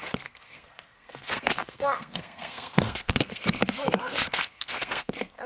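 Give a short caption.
Camera handling noise as it is picked up and repositioned among containers: repeated knocks, clicks and scrapes, with crinkling rustles of plastic and cardboard tubs being shifted. Some quiet mumbled speech comes in between.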